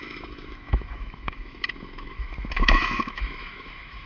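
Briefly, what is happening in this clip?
Honda CR250 two-stroke dirt bike being ridden, its engine revving up and down with wind and bumps buffeting the on-bike microphone.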